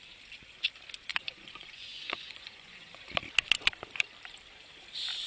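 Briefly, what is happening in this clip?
Scuba diver breathing through a regulator underwater.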